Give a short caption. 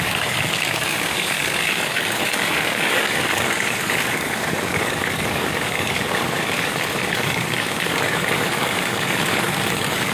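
Heavy rain pouring onto wet concrete and puddles, a dense, steady hiss and patter.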